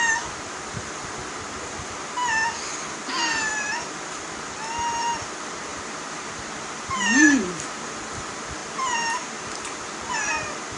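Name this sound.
cat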